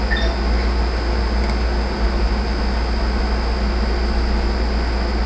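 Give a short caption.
Steady background hum and hiss from the recording, with no distinct sound events.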